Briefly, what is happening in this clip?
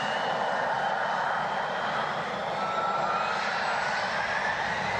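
Airliner jet engines running with a steady roar and a high whine.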